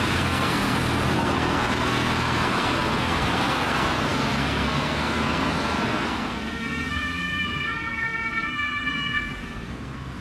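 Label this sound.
siren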